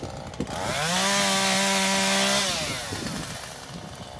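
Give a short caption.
Chainsaw cutting into a tree trunk.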